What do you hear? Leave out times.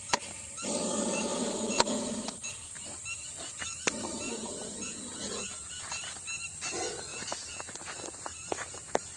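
Indian spectacled cobra hissing inside a plastic pipe.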